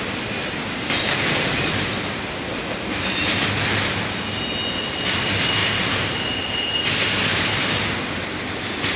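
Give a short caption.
Double-stack intermodal freight train's well cars rolling past close by.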